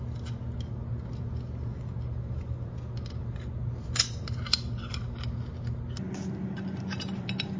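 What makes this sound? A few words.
metal parts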